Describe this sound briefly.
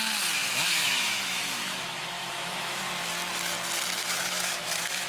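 Chainsaws fitted with carving bars, revving up and down over and over as they cut into wood.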